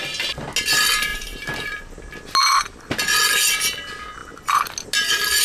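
Dry-roasted cocoa beans rattling and scraping in a brass pan as they are stirred and scooped out with a steel spoon, the pan ringing with each scrape. Several scraping bursts, with two short sharp clinks near the middle.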